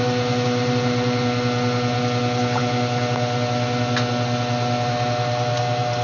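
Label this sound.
motor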